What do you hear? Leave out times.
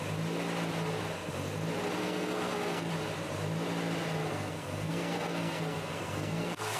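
Chevrolet Corsa's 2.0 8-valve four-cylinder engine heard from behind at the tailpipe, running through a newly fitted exhaust manifold.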